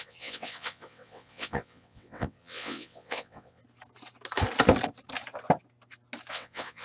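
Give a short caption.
A box of hockey trading cards being unpacked by hand: packaging tearing and wrapped card packs crinkling in irregular rustles, with a few soft knocks as the box and packs are set down.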